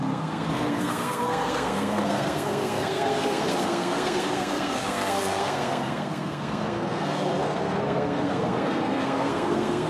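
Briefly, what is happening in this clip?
A field of super late model stock cars racing on a short oval, their V8 engines running hard. Engine pitch keeps climbing and dropping in overlapping waves as the cars lift for the turns and accelerate onto the straights.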